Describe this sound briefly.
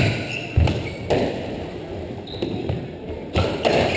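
A doubles squash rally: the ball is struck by rackets and smacks off the court walls over and over at an irregular pace, while sneakers squeak in short chirps on the hardwood floor.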